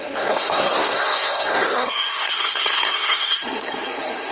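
Small power tool running with a high-pitched whine. It starts abruptly, changes pitch about two seconds in, and stops suddenly about a second before the end.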